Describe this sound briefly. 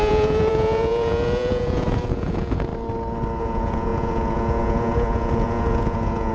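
Yamaha R6 600 cc inline-four racing engine at high revs, heard onboard with rushing wind.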